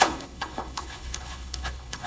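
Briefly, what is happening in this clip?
Light, irregular plastic clicks and taps as a small plastic hex-key holder is pushed and fitted onto the bandsaw's steel frame by hand, over a low steady hum.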